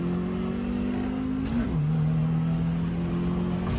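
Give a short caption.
Car engine under hard acceleration, heard from inside the cabin during a drag run.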